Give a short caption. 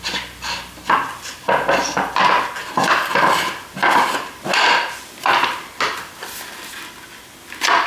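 Hard plastic handling sounds as the large lens hood of a Canon EF 500mm f/4L IS lens is worked off the lens and handled.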